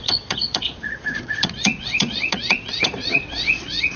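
Scattered sharp clicks and crackles as the Magnavox console stereo's selector knob is worked, over a bird chirping a quick run of short rising notes, several a second. A faint steady low hum comes in near the end.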